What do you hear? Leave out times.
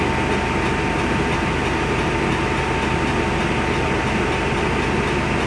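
Steady cabin hum inside a Volvo B5LH hybrid bus standing still: air-conditioning and drivetrain hum with a thin, steady whine.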